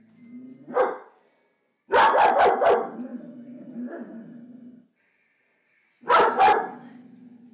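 Vizsla barking at a stink bug: a single bark about half a second in, a quick run of four barks, then two more near the end, with a low whine between the volleys.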